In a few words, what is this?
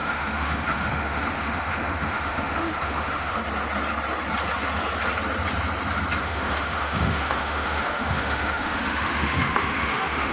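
combine harvester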